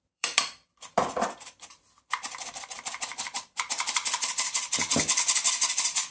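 Stainless steel squeeze-handle flour sifter being worked over a bowl: a few light clicks, then a fast, even run of scraping strokes as the wire agitator rubs flour through the mesh, stopping abruptly near the end.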